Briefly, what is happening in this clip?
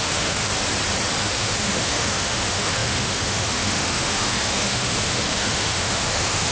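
CNC profile cutting machine's torch cutting steel plate, a loud steady hiss with a faint low hum beneath.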